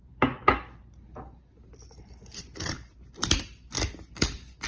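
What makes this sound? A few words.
pepper grinder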